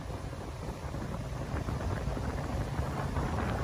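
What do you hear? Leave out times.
Wind buffeting the microphone of a motorboat running underway, over the low, steady noise of the boat's engine and hull through the water.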